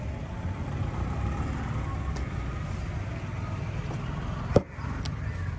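Steady low background rumble with a few faint clicks and one sharp knock about five seconds in.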